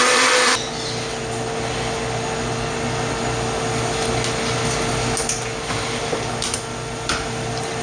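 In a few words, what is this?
blender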